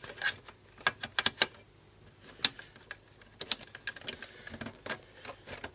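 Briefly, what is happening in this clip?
Irregular clicks, taps and knocks of plastic and metal parts being handled and pushed into place in a Macintosh LC 630 chassis.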